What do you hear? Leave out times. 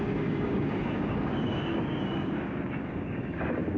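Class 08 diesel shunter moving slowly with loaded ICI limestone hopper wagons, its engine running under the steady rumble of the wagons.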